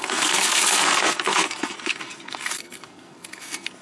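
Rummaging through a plastic tote of old power cords: the cords rustle and the plugs clatter against each other and the plastic bin. The sound is loudest for the first second and a half, then thins to scattered clicks and rattles.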